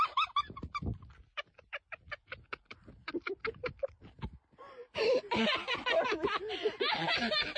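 A dog giving a fast run of short, high, excited yips that thin out toward the middle. About five seconds in comes a louder, denser stretch of yelps and whines.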